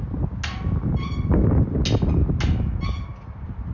Soundscapes > Urban
windy loose gate
This is a recording of the metal gate of a scrapyard creaking and clattering in high wind. Recorded with an iPhone, this is especially windy due to the, well, wind. No EQ applied.
field-recording, found, ambient, external